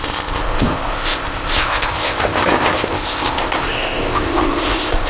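A small cardboard box handled and turned over in the hands: scattered taps, knocks and scrapes of cardboard.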